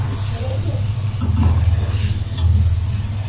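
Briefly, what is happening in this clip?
Potato sticks sizzling steadily in hot ghee during their first, partial fry, with several clinks and scrapes of a wire-mesh skimmer stirring them and lifting them out of the pan.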